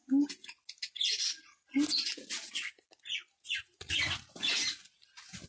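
Cat eating from a plastic bowl: irregular wet smacking and chewing, broken by two brief low hums about a half and two seconds in.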